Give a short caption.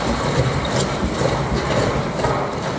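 Heavy mining machinery.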